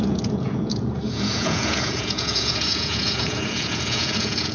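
Garden-hose water spraying into a jet boat's transom drain hole and gushing and splattering back out onto the pavement, a steady hiss of spray. The water is flushing drilling chips and debris out of a new boat's bilge.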